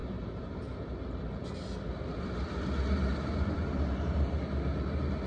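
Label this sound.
locomotive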